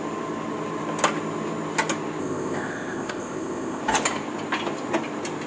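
Scattered light clicks and knocks as a hand pushes between the hoses and plastic parts of a car's engine bay, a few irregular ticks over a steady background hum.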